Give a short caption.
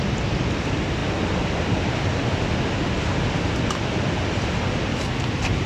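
Steady rush of a small river's water running over rocks.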